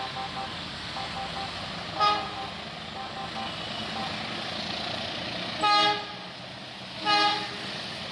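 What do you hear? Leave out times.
A KAI diesel-electric locomotive sounds its multi-note horn in four short blasts as it approaches.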